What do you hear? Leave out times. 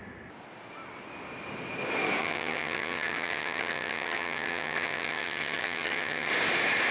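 N700 series Shinkansen bullet trains passing at high speed: a steady rushing of air and rail noise with a strong high hiss. The first pass-by fades away.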